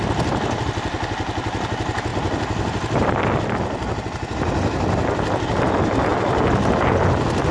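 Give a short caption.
Motorcycle engine running steadily while riding.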